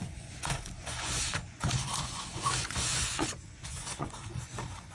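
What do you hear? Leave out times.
Close-up paper and sticker handling: stickers and paper pieces peeled from their backing sheets, slid and pressed onto journal pages, with irregular rustling, scratches and small clicks and taps from metal tweezers.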